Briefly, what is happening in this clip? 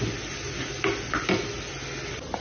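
A spoon stirring and tapping in a pan of onions and curry leaves frying in oil.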